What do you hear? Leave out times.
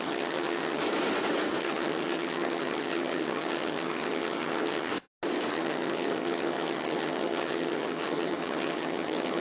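Torrential rain pouring down on a road and pavement, a loud, steady, dense patter and hiss.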